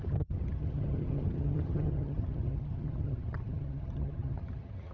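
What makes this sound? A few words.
wind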